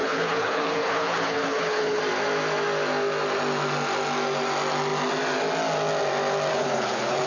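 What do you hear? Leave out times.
Pro Stock mini pulling trucks on Chevrolet S-10 bodies running at full throttle, each pulling a weight sled.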